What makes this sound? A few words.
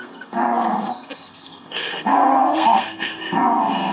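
dog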